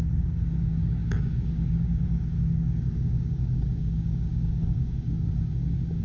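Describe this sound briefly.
Steady low rumble and hum inside an enclosed Ferris wheel gondola as the wheel turns.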